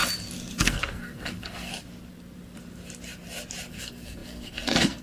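Serrated kitchen knife sawing back and forth through raw chicken breast on a plastic cutting mat: a run of uneven scraping strokes, with a louder stroke near the end.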